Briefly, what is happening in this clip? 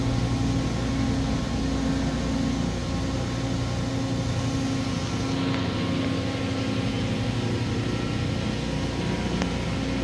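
Steady machine-shop drone: a constant mechanical hum with several steady low tones under a broad hiss, like powered industrial equipment with pumps and fans running.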